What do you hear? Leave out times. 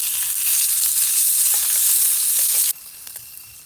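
Food frying in a small oiled pan over a campfire.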